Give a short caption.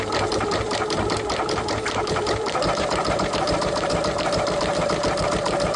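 Domestic sewing machine stitching felt appliqué letters onto fabric: a rapid, even run of needle strokes over the motor's whine.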